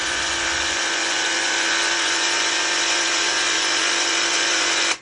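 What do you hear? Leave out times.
Graco TrueCoat 360 VSP handheld airless sprayer's electric pump buzzing steadily while it sprays water into a waste bucket to flush the sprayer.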